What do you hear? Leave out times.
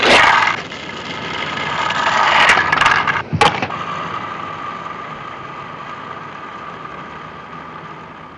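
Skateboards rolling on asphalt.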